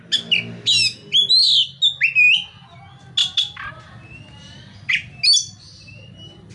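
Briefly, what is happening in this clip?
Oriental magpie-robin (kacer) singing: a long run of varied whistles, chirps and sweeping notes.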